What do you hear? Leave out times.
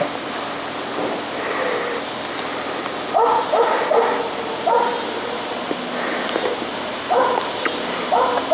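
A steady, high-pitched chorus of insects, with a distant animal giving short barking calls in small clusters.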